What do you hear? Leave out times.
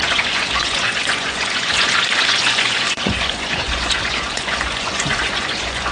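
Chicken wings deep-frying in hot oil in Dutch ovens on a camp stove, a steady sizzle.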